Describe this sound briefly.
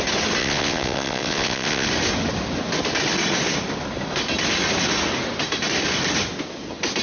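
Freight cars of a CN train rolling past close by, the wheels clacking over rail joints and a junction switch.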